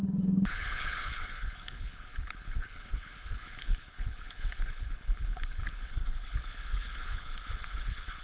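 Skis sliding and scraping over packed snow at speed, with wind rushing over the action camera's microphone: a rough, steady rush with low rumble and scattered clicks. A muffled hum before it cuts off suddenly about half a second in.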